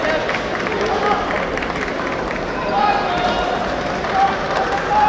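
Kendo hall sound: drawn-out kiai shouts from fencers and scattered sharp clacks of bamboo shinai and footwork on the wooden floor, over a steady hubbub of the hall.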